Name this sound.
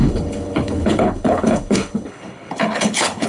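scraper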